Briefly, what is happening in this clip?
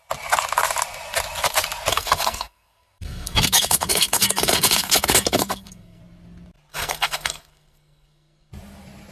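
A car tyre crushing hard plastic toys and brittle objects: repeated cracking, crunching and snapping in several short bursts, separated by abrupt silent gaps.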